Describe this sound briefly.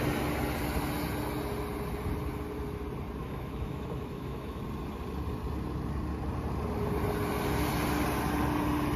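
Case SR210 skid steer loader's 74 hp FPT diesel running steadily as the machine drives and turns, with three surges of engine and hydraulic noise as it is throttled up, the last the loudest.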